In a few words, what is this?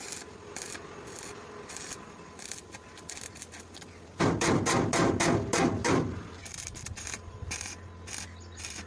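metal striking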